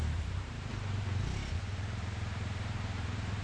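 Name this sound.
motorcycle engine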